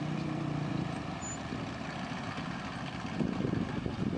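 A vehicle engine running steadily, turning rougher and more uneven about three seconds in.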